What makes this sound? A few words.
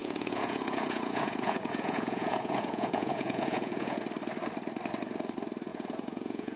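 model airplane engine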